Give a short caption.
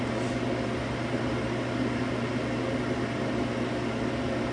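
Steady low hum of kitchen ventilation, a fan running at an even pitch.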